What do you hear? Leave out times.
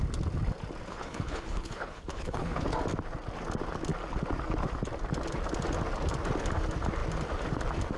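Mountain bike ridden fast over rocky, gravelly singletrack: tyres crunching on the dirt and the bike rattling and clattering over rocks in a steady run of knocks, with heavy wind rumble on the handlebar-mounted camera's microphone.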